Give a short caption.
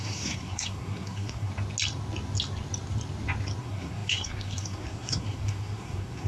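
A person chewing a mouthful of rice and side dishes, close to the microphone: soft wet chewing sounds with scattered sharp clicks, over a steady low hum.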